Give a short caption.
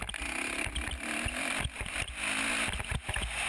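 Dirt bike engine running hard around a motocross track, heard through heavy wind buffeting and frequent knocks on an onboard camera microphone.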